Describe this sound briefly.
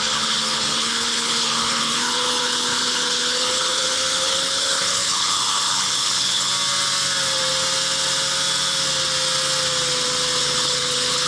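Snowmobile engine and track running at cruising speed.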